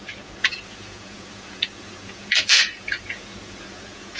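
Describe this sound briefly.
Plastic TV remote case being snapped shut: the front and back halves are squeezed together by hand, giving an irregular scatter of sharp plastic clicks, with a few louder snaps as the clips catch.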